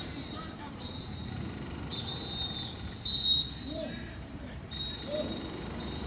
Tecnológico de Monterrey Campus Santa Fe, Santa Fe, Ciudad de México, D.F. - Training
Elite private university. College football training and construction work as background noise.
Ciudad de México, D.F., Mexico, 17 June 2015